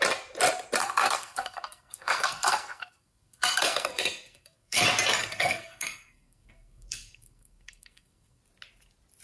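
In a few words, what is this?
slime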